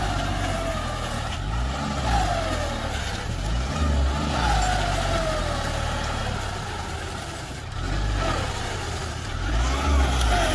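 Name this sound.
tractor engine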